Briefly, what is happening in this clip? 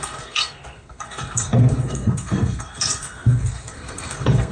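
Delta shower valve cartridge being twisted and pulled out of the valve by hand: irregular plastic clicks and scrapes with a few dull knocks.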